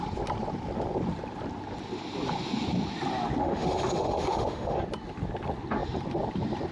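Wind buffeting a small action-camera microphone on an open boat at sea, a dense low rumble with small scattered clicks and knocks, swelling into a louder rush about halfway through.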